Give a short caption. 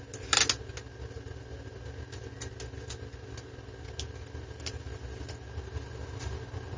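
Hands handling a cardboard SSD box and the new 2.5-inch SSD as it is unboxed.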